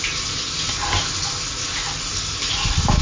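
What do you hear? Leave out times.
Wooden spoon stirring boiled potato and boondi chaat in a bowl.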